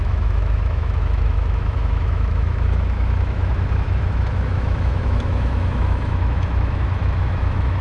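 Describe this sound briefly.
Ford Industrial 3000's 2.9-litre three-cylinder diesel engine running steadily under load while the tractor pulls a two-furrow mounted plough through the soil.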